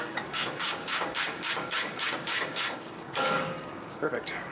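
A hand wrench working the nut off a tie rod end's threaded stud, metal on metal: a steady run of sharp clicks, about four a second. About three and a half seconds in comes a single louder, ringing metal clink.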